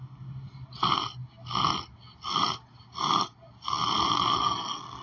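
A man making snoring sounds: four short snores in quick succession, then a longer drawn-out one from about three and a half seconds in.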